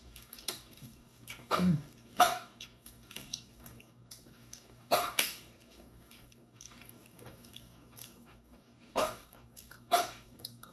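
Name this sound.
eating utensils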